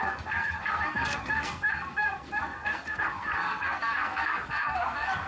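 A flock of turkeys gobbling and calling, a dense stream of short repeated calls several a second.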